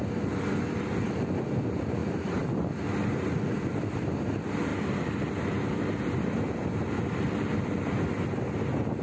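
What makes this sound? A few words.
motor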